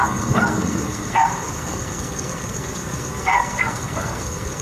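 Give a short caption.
Dog barking in short clusters of a few barks.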